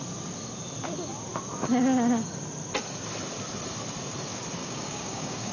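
A toddler's short wavering vocalization about one and a half seconds in. A click about a second later, then a steady hiss of water running from the push-button fountain post.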